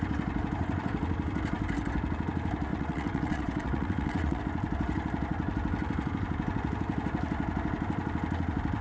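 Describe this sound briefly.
Small fishing boat's engine running steadily at constant speed while underway, a continuous loud drone with no change.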